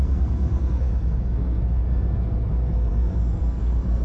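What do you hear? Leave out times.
Semi truck's diesel engine and tyres droning steadily at highway cruising speed while pulling a loaded trailer, heard from inside the cab.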